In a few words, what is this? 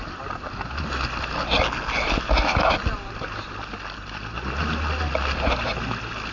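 jet ski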